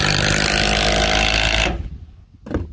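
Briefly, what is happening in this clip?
Cordless DeWalt drill-driver driving a screw into a wooden dock board.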